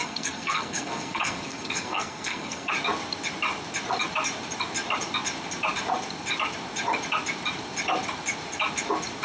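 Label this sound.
pocket watch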